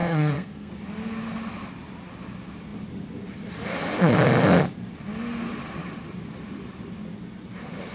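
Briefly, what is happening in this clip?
A man snoring in his sleep.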